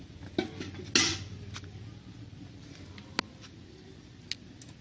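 A few sharp knocks and clicks, and one short, loud scrape about a second in, over a steady low hum.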